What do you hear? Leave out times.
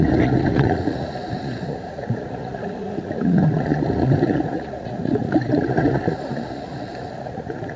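Scuba diver breathing through a regulator underwater.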